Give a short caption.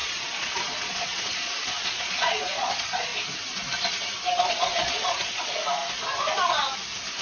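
Flour-dredged cube steaks frying in hot canola oil in a skillet, a steady sizzle as they brown.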